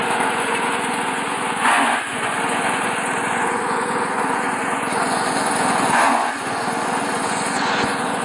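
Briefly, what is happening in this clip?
Engine-driven forage chopper running steadily.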